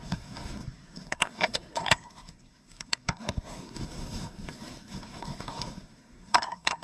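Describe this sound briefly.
Cartridges being pushed one at a time into the revolving drum of a Polish RGA-86 26 mm grenade launcher: irregular metallic clicks and rattles, with one sharper click a little past the three-quarter mark.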